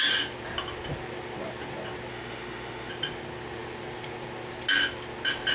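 Copper tongs clinking against the ceramic crock of a jeweller's acid pickle pot as a piece of silver is moved about in the pickle. There is one sharp clink just after the start, a faint one shortly after, and a few quick clinks near the end.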